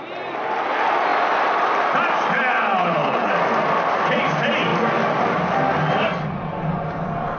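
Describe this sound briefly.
Stadium game sound of a college football game.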